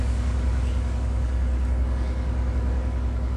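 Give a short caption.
A fishing boat's engine running with a steady low drone.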